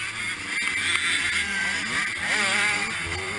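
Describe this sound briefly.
Dirt bike engine with a freshly rebuilt top end, run hard, its pitch climbing and falling with each throttle change and gear change.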